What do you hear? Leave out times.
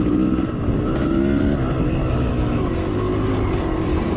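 Motorcycle engine revving up and down as the bike is ridden, its pitch rising and falling with each opening of the throttle.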